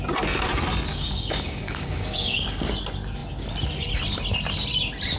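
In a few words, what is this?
birds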